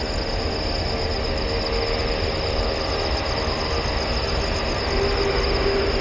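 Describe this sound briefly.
Crickets chirping in a steady, pulsing chorus. Beneath them.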